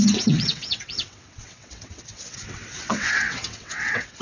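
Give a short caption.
Goats feeding at a wooden trough while dry feed is poured in from a bowl.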